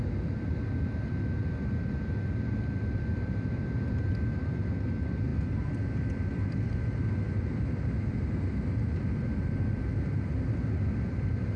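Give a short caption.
Steady rush of engine and airflow noise inside the cabin of a Boeing 737-700 on final approach with flaps extended, its CFM56-7B engines running at approach power, with a steady high whine over the low rumble.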